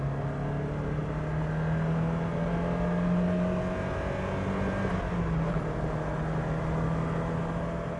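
Vauxhall Chevette HS's 2.3-litre four-cylinder engine pulling under way, heard from inside the cabin. The engine note climbs slowly, dips briefly about four and a half seconds in, then holds steady before fading out near the end.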